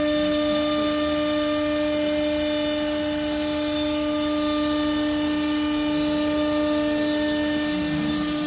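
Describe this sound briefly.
CNC router spindle running with a steady whine as its bit cuts through an MDF sheet.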